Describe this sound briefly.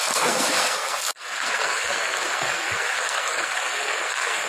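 Shallow river water: uneven splashing and sloshing from wading and from a basket of roots being swished about under the surface.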